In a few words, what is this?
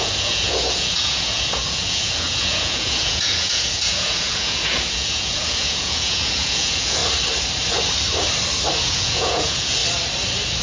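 spray gun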